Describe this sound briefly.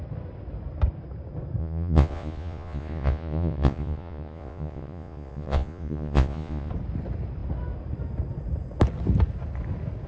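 Fireworks going off: about a dozen sharp bangs at irregular intervals over a steady low rumble.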